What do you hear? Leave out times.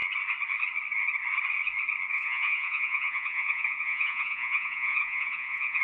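Tree frogs calling in a dense, unbroken chorus: a steady, high-pitched trilling that never pauses.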